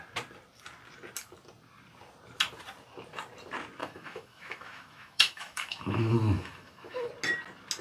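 Eating at the table: chopsticks clicking and scraping against ceramic bowls, with chewing, and a short low hum from one of the eaters about six and a half seconds in.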